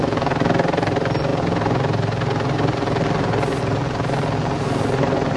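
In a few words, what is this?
engine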